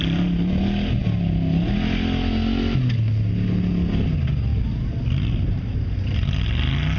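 Off-road buggy engine revving up and down repeatedly as the buggy climbs over dirt mounds. The sound changes abruptly a little over two seconds in.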